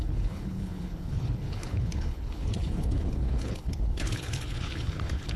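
Wind buffeting the camera microphone as a mountain bike rolls along a gravel forest track. From about four seconds in, the tyres crunch over loose gravel with many small clicks.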